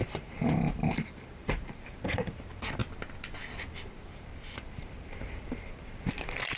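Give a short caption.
Foil wrappers of Yu-Gi-Oh Code of the Duelist booster packs crinkling and tearing as the packs are opened, with light clicks of cards being handled in between.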